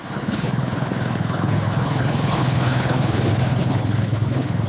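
A motor vehicle's engine running steadily with a low hum. It comes in about half a second in, grows louder toward the middle and eases off near the end.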